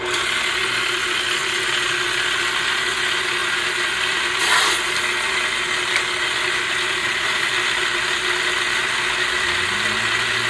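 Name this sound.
boring bar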